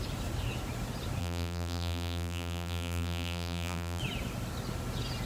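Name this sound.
bird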